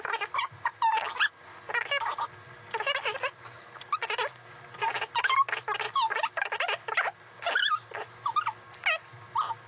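Two people's voices talking, sped up by the time-lapse into fast, high-pitched chipmunk-like chatter with no intelligible words.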